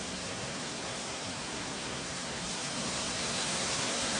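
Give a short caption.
Water of the Golden Waterfall rushing down a wide series of rock terraces.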